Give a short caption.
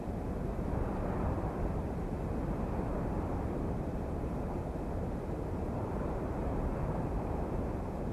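A steady low rumble of noise.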